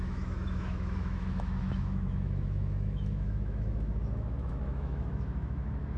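A motor vehicle's engine running steadily, a low hum that holds without change.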